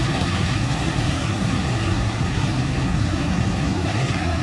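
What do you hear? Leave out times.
Claas Jaguar 970 self-propelled forage harvester running under load while chopping maize for silage: a steady heavy drone of the engine and the cutterhead and blower, with no break.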